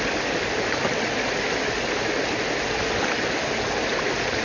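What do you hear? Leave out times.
Shallow rocky stream running steadily over stones and small cascades.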